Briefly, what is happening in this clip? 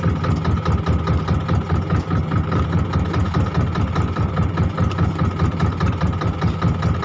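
Fishing boat's engine running steadily, a fast even chugging, with a steady higher whine over it.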